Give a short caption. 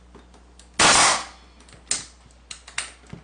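Pneumatic nailer firing nails through pine braces into a pine board.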